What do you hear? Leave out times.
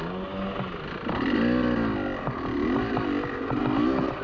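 Dirt bike engine revving up and down over and over, working under load on a steep rocky climb.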